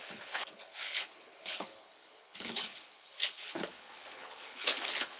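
A person moving about and handling things: footsteps, scattered light knocks and clicks, and soft rustling, with a few sharper knocks about three and a half seconds in and near the end.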